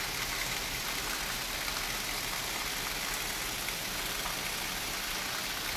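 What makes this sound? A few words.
rain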